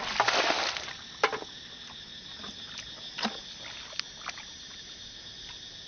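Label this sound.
water splash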